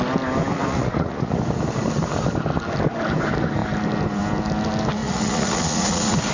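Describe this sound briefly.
Rotax kart engine running hard on track.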